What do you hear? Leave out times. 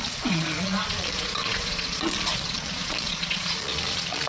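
Squash shoots and tomato sautéing in a pan: a steady sizzle with a utensil stirring and clinking against the pan.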